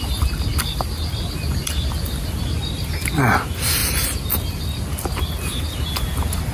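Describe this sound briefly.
Close-up chewing and mouth smacking of a person eating pig stomach, heard as many small scattered clicks.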